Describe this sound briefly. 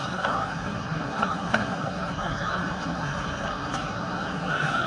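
Steady hiss and hum of indoor practice-facility ambience, with a few faint sharp clicks. It starts abruptly after a moment of silence.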